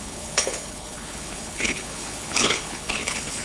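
A person eating from a spoon: a few quiet, short mouth and lip sounds, about half a second in and again around one and a half to two and a half seconds in.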